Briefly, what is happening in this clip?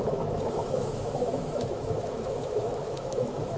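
Scuba diver breathing through a regulator, heard underwater: a steady bubbling rumble.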